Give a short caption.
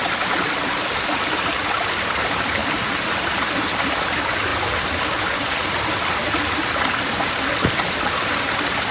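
Steady rushing background noise, like running water, with a few short faint clicks.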